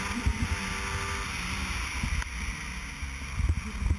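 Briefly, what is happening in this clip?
Racing kart engine under way, pulling hard.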